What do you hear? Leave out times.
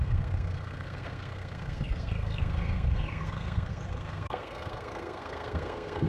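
Kubota M6040SU tractor's four-cylinder diesel engine running steadily under load as it pulls a disc plough through the soil.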